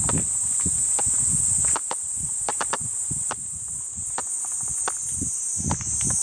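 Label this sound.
insects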